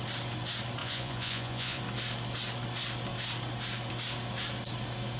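Hand trigger spray bottle squirting water in quick, even pumps, about two to three a second, stopping about four and a half seconds in: rinsing the soapy water off a freshly wet-sanded model hull.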